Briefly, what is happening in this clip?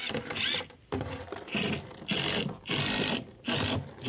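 Power drill driving screws into mahogany decking planks, running in many short stop-start bursts in quick succession.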